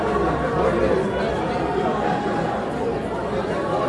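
Indistinct chatter: several voices talking over one another, with no single clear speaker.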